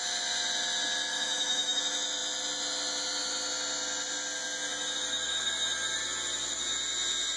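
Foley 672 bedknife grinder running, its motor-driven grinding wheel grinding along a mower bedknife as the head traverses the bed: a steady whine over a grinding hiss.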